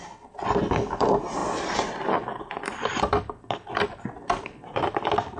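A sheet of cardstock being handled and pressed down onto a mini-album hinge: soft paper rustling and rubbing, then a few short, sharp taps and clicks in the second half.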